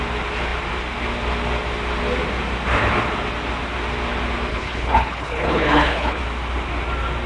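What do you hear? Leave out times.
Steady background ambience of low rumble and hiss.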